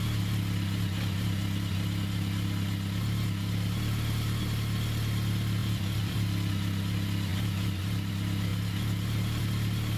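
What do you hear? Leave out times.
BMW K1200 GT inline-four engine idling steadily at tick-over, with the clutch rattle that a worn cush drive in the clutch basket is taken to cause.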